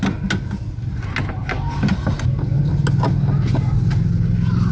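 Hands fitting a plastic engine air-cleaner housing and its rubber intake hose: a string of light, irregular clicks and knocks as the parts are pressed and clipped into place. A low steady hum comes up about two seconds in.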